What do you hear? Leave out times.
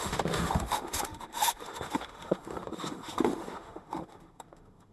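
Car ploughing off the road into dense bushes, heard through a dashcam.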